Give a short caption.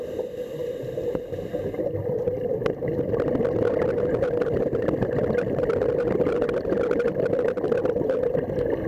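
Underwater sound picked up through a camera's waterproof housing: a steady muffled drone with dense crackling.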